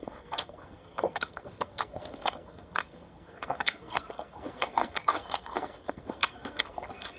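A person chewing mouthfuls of oily mutton fat curry eaten by hand, with irregular wet smacking and sharp mouth clicks, a few every second.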